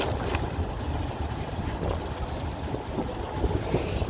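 Wind buffeting the microphone over the low, steady rumble of a motorcycle, recorded riding on a moving motorcycle taxi. A few brief clicks come shortly after the start.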